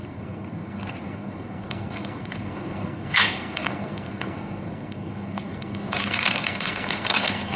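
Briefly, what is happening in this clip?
Thin plastic protective film being peeled off a smartphone and crinkled in the hands.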